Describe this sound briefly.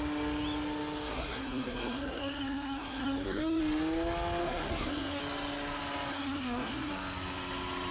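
Flex Innovations Mamba 10 radio-controlled aerobatic plane in flight, its electric motor and propeller whining.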